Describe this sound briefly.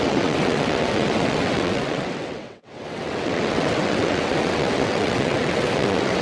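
Rushing water of a gorge river and its waterfalls, a steady full roar with the stream running high.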